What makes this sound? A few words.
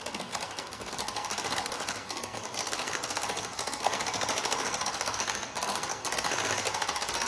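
hand mixer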